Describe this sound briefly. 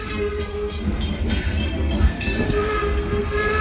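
Steam whistle of the locomotive Torch Lake blowing long blasts.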